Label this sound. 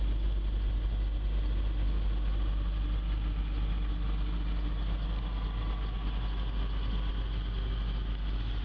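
tractor engine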